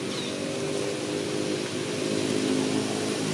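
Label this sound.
engine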